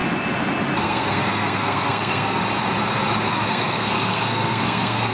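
Jet engine noise running steadily, a constant rushing sound with a high whine over it; about half a second in, the whine and a low hum become more pronounced.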